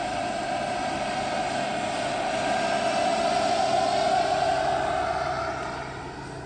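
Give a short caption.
JetCat PHT3 turbine of a 1:4 scale Eurocopter EC 145 RC model helicopter in flight: a steady turbine whine with rotor noise.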